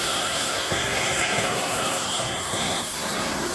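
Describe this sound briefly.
Vacuum cleaner running, its hose nozzle sucking gunk out of a car's rain-well drains: a loud, steady rushing noise.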